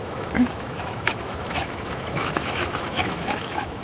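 Knife working through a large raw salmon on a wooden cutting board: faint, irregular clicks.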